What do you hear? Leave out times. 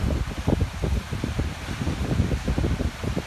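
Wind buffeting the microphone outdoors: an uneven low rumble that rises and falls in short gusts.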